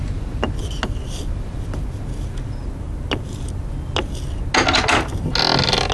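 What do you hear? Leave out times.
Scattered light clicks and knocks of handling and movement in a room.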